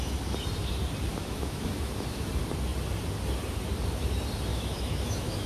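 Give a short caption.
Outdoor park ambience: a steady low rumble of wind on the phone microphone, with faint, scattered high chirps.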